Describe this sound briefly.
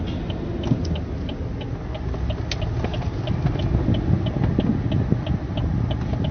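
Car interior rumble of engine and tyres while driving.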